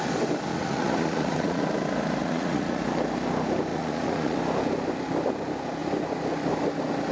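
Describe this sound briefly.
Motorcycle engine running steadily at cruising speed, heard from on board the bike, with wind rushing over the microphone.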